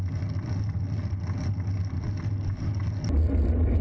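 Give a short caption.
Steady rushing wind noise on the microphone of a bicycle-mounted camera while riding, mixed with road traffic.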